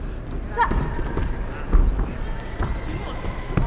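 Freestyle wrestlers hand-fighting on the mat: scattered slaps and thuds of hands and feet, the loudest about two seconds in, with a shout about a second in.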